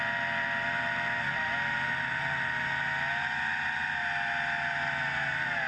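WLtoys V262 quadcopter's four motors and propellers whining steadily in flight, heard close up from the camera mounted on it. The pitch dips briefly about a second in and again near the end as the throttle changes.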